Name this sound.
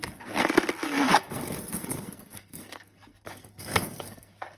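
slime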